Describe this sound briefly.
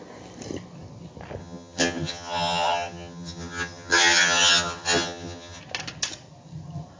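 Close-miked chewing and crunching of crisp pani puri and chatpate.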